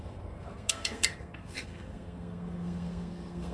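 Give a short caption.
Short groups of metallic clinks and clicks as a 15/16-inch deep socket and wrench are fitted to and worked on the castle nut of a lower ball joint.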